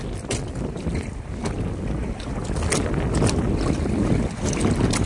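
Wind buffeting the microphone on a small wooden fishing boat at sea, with water washing around the hull in choppy waves. A few brief sharp sounds are scattered through the steady rush.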